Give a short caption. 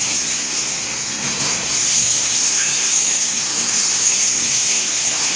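Robotic arc welder's welding arc hissing steadily against a steel frame, stopping and restarting a couple of times as the torch moves between joints.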